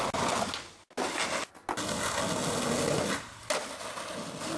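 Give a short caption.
Skateboard wheels rolling on concrete, broken by several sharp clacks and slaps of boards hitting the ground on tricks and falls, in short clips that cut off abruptly.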